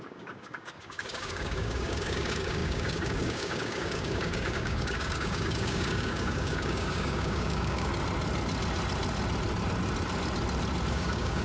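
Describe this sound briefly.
Consolidated PBY Catalina's Pratt & Whitney R-1830 Twin Wasp radial engines starting.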